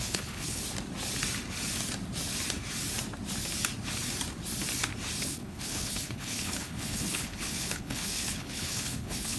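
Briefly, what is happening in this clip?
Wad of paper towel rubbing and dabbing across alcohol-inked photo paper.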